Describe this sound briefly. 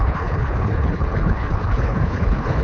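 Drift trikes rolling and sliding fast down an asphalt mountain road: a continuous rumble and hiss of wheels on tarmac mixed with rushing wind.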